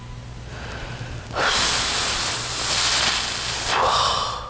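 A person breathing out: a long breathy exhale starting suddenly about one and a half seconds in, then a shorter breathy burst near the end that fades away.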